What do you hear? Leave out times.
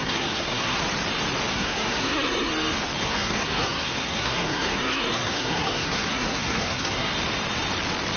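Yamaha R15 V3 sport motorcycle's single-cylinder 155 cc engine running hard at speed under a dense, steady rush of wind and road noise.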